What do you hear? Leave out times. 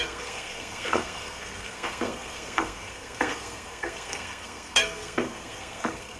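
Metal spoon stirring chicken liver masala in a nonstick kadai: a series of short scraping strokes, with two sharp ringing clinks of the spoon against the pan, over a faint sizzle.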